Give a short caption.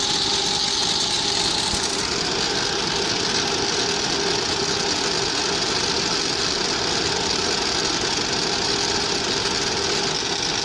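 Galvo laser cutting machine running as it cuts a pattern into card: a steady mechanical hum and hiss.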